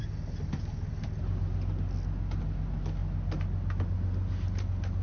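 An engine running steadily with a low drone that gets louder about one and a half seconds in, with scattered light clicks over it.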